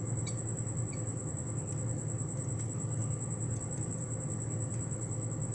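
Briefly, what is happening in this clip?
A few faint small metallic ticks from split-ring pliers and steel split rings as treble hooks are fitted to a lure, over an insect's steady high trill and a low steady hum.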